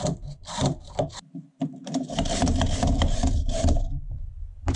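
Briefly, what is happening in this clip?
Millers Falls spiral ratchet (Yankee) screwdriver with a hex bit adapter being pumped to drive and remove screws: quick metallic clicks and rattles from repeated push strokes.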